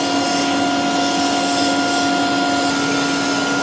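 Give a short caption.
Steady high whine of an HH-60 Pave Hawk helicopter's turbine machinery on the ground.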